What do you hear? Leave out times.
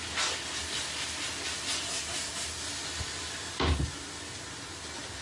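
A frying pan of beef braising steaks is lifted and moved over a glass induction hob with a low hiss from the pan.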